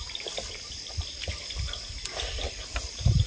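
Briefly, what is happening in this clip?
A steady chorus of insects chirping, with short clicks and soft wet smacking from people eating by hand.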